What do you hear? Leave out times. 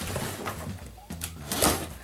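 A cardboard shipping box being cut and pulled open with a red handheld box cutter: cardboard and packing tape scraping and rustling.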